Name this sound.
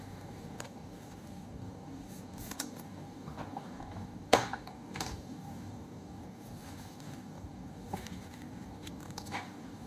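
card pack wrapper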